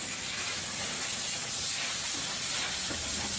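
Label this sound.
pressure jet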